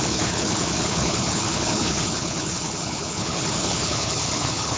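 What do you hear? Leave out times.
Tractor's diesel engine running steadily, driving a tube-well pump through its PTO shaft, with water gushing from the pump's discharge pipes into a basin.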